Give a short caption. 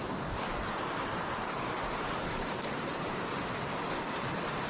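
Steady rush of the Jemez River running high with spring snowmelt, with wind buffeting the microphone in low gusts.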